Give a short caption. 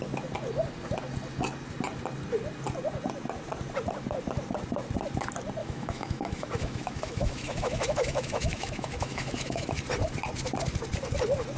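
Mouth sounds made right at the microphones: a dense run of quick lip and tongue clicks mixed with short squeaky chirps, imitating small animals and birds, with hands moving close to the mics.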